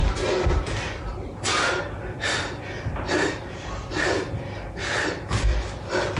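A person breathing hard during mountain climbers, with loud exhales about once a second. Quick thumps of feet landing on a floor mat come in the first second and start again near the end.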